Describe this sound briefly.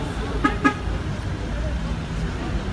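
Two loud bangs of an ambulance's rear doors being shut.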